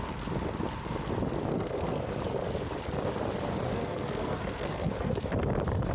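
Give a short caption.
Wind rushing over the microphone of a phone carried on a moving bicycle, with the tyres rolling on the asphalt path.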